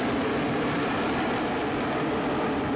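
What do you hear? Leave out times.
AV-8B Harrier's Rolls-Royce Pegasus jet engine at high thrust while the jet hovers on its downward-pointed nozzles: a loud, steady jet roar.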